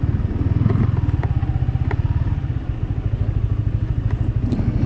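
Motorcycle engine running at low speed: a steady, rapid low pulsing with a few faint clicks.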